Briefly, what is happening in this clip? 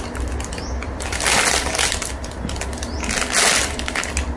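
Clear plastic packaging around a plush toy crinkling as it is handled, faint.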